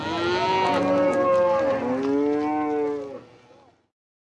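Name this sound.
cattle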